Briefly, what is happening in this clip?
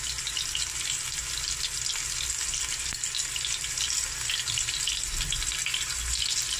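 Ribeye steak searing in hot canola oil in a ridged grill pan.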